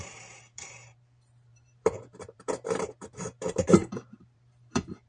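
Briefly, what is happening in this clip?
Frosted glass light dome scraping and knocking against the metal base of a ceiling light fixture as it is pushed and turned into place. It comes in short, uneven scrapes.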